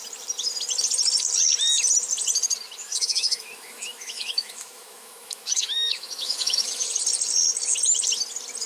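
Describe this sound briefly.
Small songbirds singing in short phrases with brief gaps: rapid, high-pitched jingling trills and twitters, with a few gliding call notes. A faint steady hum lies beneath.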